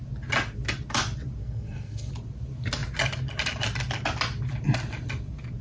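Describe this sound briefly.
Plastic and metal clicks, taps and light rustling of a Blu-ray SteelBook and its discs being handled and closed.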